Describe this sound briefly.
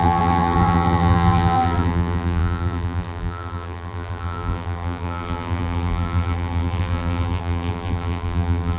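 Tipper dump truck's diesel engine running raised with a steady high whine while the bed is tipped.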